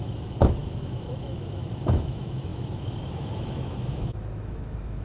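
Armoured police truck's engine idling with a steady low hum, broken by two sharp bangs about a second and a half apart, the first the louder.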